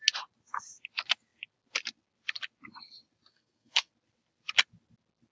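Computer keyboard keystrokes and mouse clicks: about a dozen short, faint clicks at an irregular pace.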